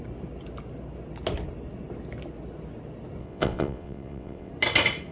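A wooden spoon stirring water in a stainless-steel stockpot, knocking against the pot a few times, loudest about four and a half seconds in, over a low steady hum.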